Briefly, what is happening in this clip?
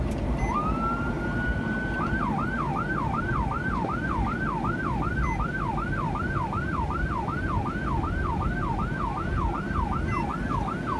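Police escort sirens.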